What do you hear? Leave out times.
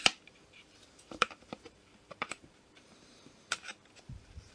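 Handling sounds of a vacuum cleaner roller beater being reassembled.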